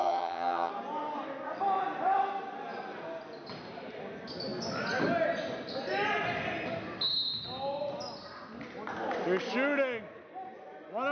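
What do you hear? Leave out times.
A basketball being dribbled and bounced on a gym floor during live play, with players' shouts and crowd voices echoing in a large gymnasium.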